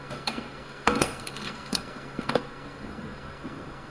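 Metal clanks and knocks of waffle-making gear, the flip waffle irons and batter ladle: a cluster of sharp knocks about a second in and a couple more near the middle, over a steady low hum.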